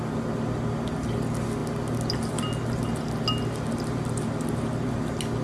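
A cat eating wet pâté cat food from a bowl: faint scattered wet clicks and smacks over a steady low hum.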